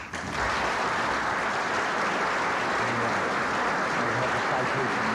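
Audience applauding, starting suddenly about half a second in and holding steady, then beginning to fade near the end.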